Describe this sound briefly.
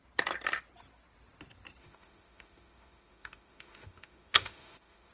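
Irregular clicks, clinks and small knocks of a hand tool and metal and plastic parts as the carburetor is worked loose and lifted off a Stihl MS390 chainsaw, with a few sharper knocks among them.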